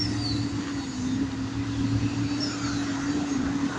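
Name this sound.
engine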